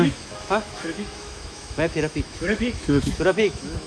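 A steady, high-pitched insect chorus, crickets or cicadas, with a person talking over it in short bursts.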